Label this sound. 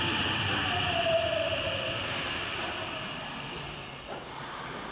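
electric train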